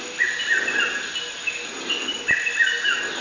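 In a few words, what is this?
insects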